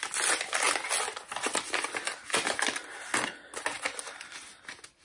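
Paper rustling and crinkling in irregular bursts as a folded note with a small gift inside is opened by hand, with a sharp tap near the middle. It dies down in the last second or so.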